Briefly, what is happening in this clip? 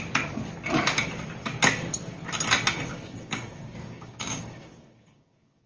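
Scraping carbon deposits off a fouled spark plug's tip with a thin pointed tool: an irregular run of short scratches, clicks and small taps.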